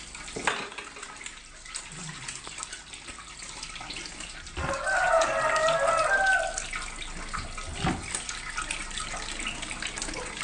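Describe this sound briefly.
Kitchen tap running into a stainless-steel sink as peeled cassava pieces are rinsed by hand, with occasional knocks as pieces are handled and dropped into a bowl. Two drawn-out calls sound in the background.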